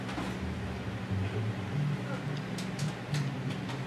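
Electric bass guitar playing a few low notes that step from one pitch to another, with a few light, sharp taps on the drum kit in the second half.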